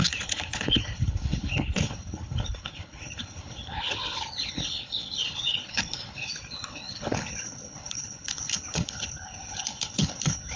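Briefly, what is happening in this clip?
Small birds chirping over a thin steady high hiss, with scattered sharp clicks and taps from hands working wire around a banana-tree stem trap and cutting into it with a knife.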